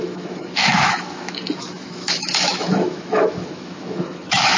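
Small coloured gravel scraping and rattling in short handfuls as it is pressed around a small cactus in a coconut-shell pot: three brief gritty rustles, the last one the loudest, near the end.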